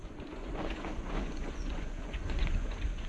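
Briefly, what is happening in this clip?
Mountain bike ridden down a rough dirt trail: tyres crackling over the ground.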